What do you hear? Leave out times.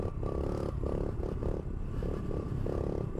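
Honda CRF70 pit bike's small single-cylinder four-stroke engine revving in short, repeated bursts as the throttle is blipped on and off during a wheelie, over a steady low rumble of wind and road noise on the mic.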